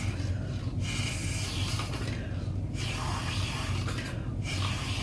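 Air blown steadily through a bent drinking straw to keep a ping pong ball floating above a bottle cap: a faint airy hiss in about four long puffs, each broken off by a short pause for breath. A low steady hum runs underneath.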